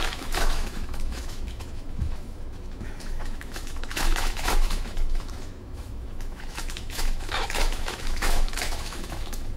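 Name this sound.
card pack wrapper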